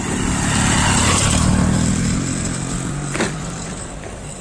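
Small motorcycle riding past on a rough dirt road, its engine growing louder to a peak just over a second in, then fading as it moves away. One sharp click about three and a half seconds in.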